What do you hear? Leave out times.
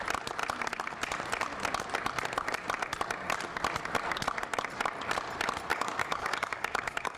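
A crowd applauding.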